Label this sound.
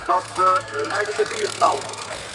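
crowd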